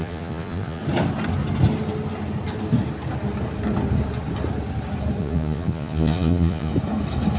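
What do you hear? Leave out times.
Hydraulic excavator working: its diesel engine runs loud and steady under load while the bucket digs and swings. Irregular knocks and clatter come as soil and rocks are dug and dropped into a dump truck's steel bed, and a short whine comes and goes now and then.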